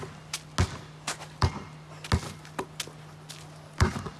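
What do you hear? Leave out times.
Basketball being dribbled on pavement.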